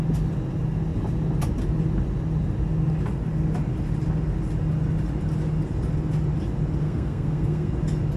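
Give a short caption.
Airliner cabin noise with the jet engines at idle before takeoff: a steady low rumble and hum, with a few faint clicks and rattles scattered through it.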